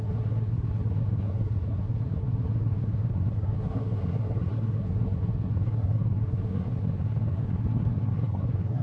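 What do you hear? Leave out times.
Kawasaki Brute Force 750 ATV's V-twin engine running loud and steady under load as it drives through shallow water towing a boat on a rope.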